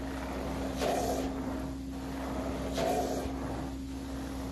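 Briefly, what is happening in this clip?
Carpet extraction machine running with a steady vacuum drone while the cleaning wand is worked over carpet in strokes.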